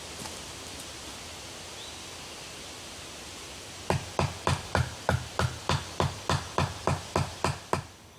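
A tarp stake being hammered into the ground: about fourteen sharp blows at roughly three a second, then they stop.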